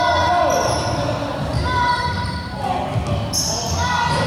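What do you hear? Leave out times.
Basketballs bouncing on a wooden sports-hall floor amid players' shouts and chatter, echoing in the large hall.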